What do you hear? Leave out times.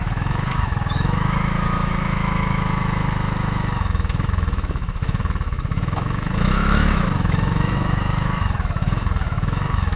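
A vehicle engine running steadily close by, a low, even drone.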